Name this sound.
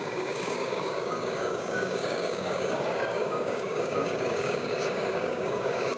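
gas torch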